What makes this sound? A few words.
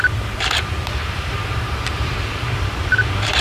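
camera shutter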